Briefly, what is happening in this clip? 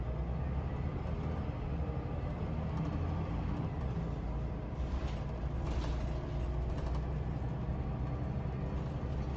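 Scania L94UB city bus with its DC9 nine-litre five-cylinder diesel running under way, heard from on board, the engine note climbing in stretches as it picks up speed, with a few brief rattles.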